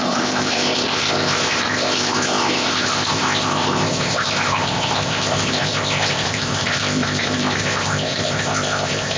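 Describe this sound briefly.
Steady rush of running water from a model waterfall, over a steady low hum.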